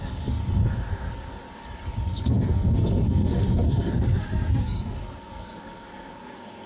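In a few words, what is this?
bird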